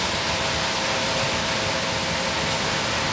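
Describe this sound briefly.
Cabin sound of a 1994 Nova Bus Classic at highway speed: its Detroit Diesel 6V92TA two-stroke V6 diesel and Allison VR731-D transmission running steadily with a steady whine, under the hiss of tyres on the rain-soaked road.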